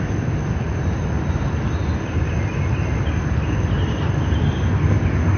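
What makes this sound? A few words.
fire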